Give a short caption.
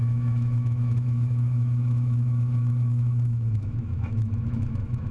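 Rally car engine heard from inside the cockpit under steady load.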